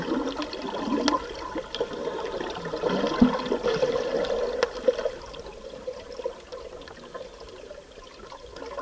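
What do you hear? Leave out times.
Moving water splashing and gurgling, swelling and ebbing unevenly, with a few sharp splashes.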